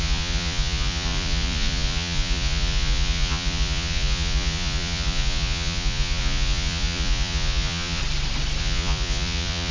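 Steady, even hiss with a low, steady hum underneath, unchanging throughout.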